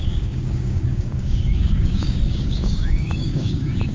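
Birds chirping and twittering, one call rising in pitch about two seconds in, over a steady low rumble, with a few faint clicks scattered through.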